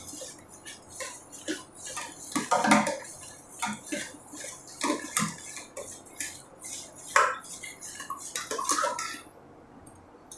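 A metal spoon stirring lemon water in a stainless steel saucepan, with irregular light clinks of spoon against pan and ice cubes. The clinking stops near the end.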